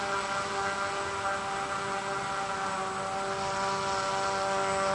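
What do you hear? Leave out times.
Hand-made RC fan boat's motor and air propeller running at a steady speed, a steady hum with a fixed pitch.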